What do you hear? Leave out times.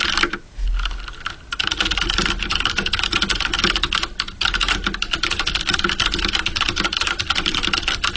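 Fast typing on a Rosewill RK-9000 V2 mechanical keyboard with Cherry MX Red switches, keycaps bottoming out in a dense run of sharp plastic clicks.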